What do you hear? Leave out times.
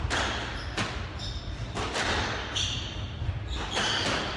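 A squash rally.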